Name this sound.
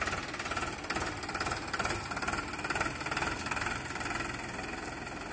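tractor engine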